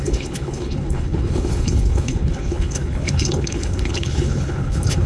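Engine oil dripping and trickling from a loosened, leaking oil filter into a drain pan, with faint small clicks of hands working the filter. A steady low hum runs underneath.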